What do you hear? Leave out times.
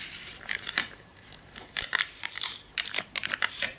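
A paper sticker label being peeled back off the foil lid of a plastic dessert cup: rustling.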